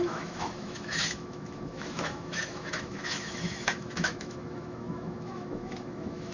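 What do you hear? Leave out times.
Steel parts of an SKS rifle clicking, clinking and scraping as the gas piston and handguard are put back together after cleaning.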